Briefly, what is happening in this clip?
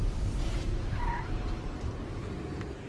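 A Learjet touching down and rolling out on the runway with its landing gear down and locked, heard from inside the cockpit.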